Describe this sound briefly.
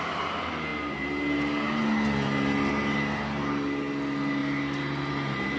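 Sanitaire SC899 direct-air commercial upright vacuum running over carpet with its brush roll turning.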